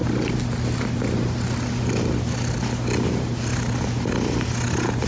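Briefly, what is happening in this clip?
Domestic cat purring softly and steadily while being stroked on the head.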